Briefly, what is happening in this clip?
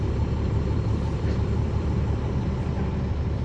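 Caterpillar C13 straight-six diesel engine of a NABI 40-foot transit bus, heard on board from the rear seats, running steadily under way.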